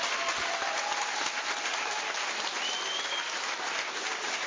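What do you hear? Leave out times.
Crowd applauding with dense, steady clapping.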